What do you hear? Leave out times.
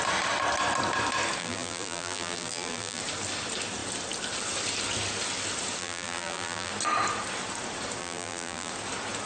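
Red curry paste frying in oil in a pan: a steady sizzle.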